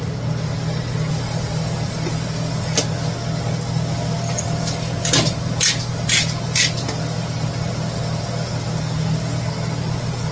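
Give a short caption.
Steady low hum of a kitchen vent fan, likely the over-the-range microwave's, running above a gas stove.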